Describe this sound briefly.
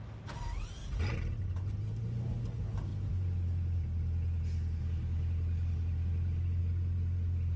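Bugatti Chiron's quad-turbocharged W16 engine started cold: a brief rising whine.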